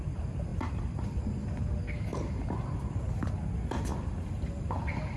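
Tennis ball struck by rackets in a rally on a hard court. A sharp serve hits about a second in, a return from the far end comes in the middle, and a loud near-side groundstroke lands near the end, with fainter ball bounces in between.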